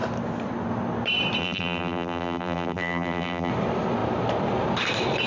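A handful of sharp metallic clinks, the two loudest (about one and four and a half seconds in) ringing on briefly with a high bright tone, over steady outdoor background noise.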